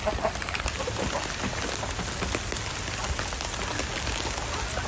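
Steady rain falling, with scattered drops ticking.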